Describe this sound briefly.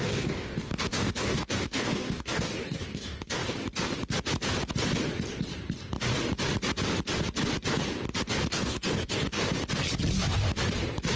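Fireworks: dense, rapid-fire bursts and crackling volleys.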